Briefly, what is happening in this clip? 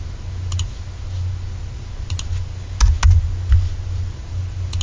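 About ten sharp, irregular clicks of a computer mouse and keyboard while text is edited on a computer, over a low steady hum.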